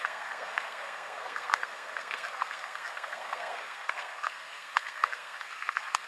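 Coyote lapping water from a bowl: quick, irregular wet clicks and small splashes over a steady hiss.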